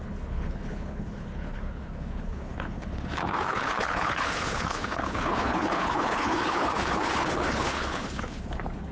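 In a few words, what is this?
power wheelbarrow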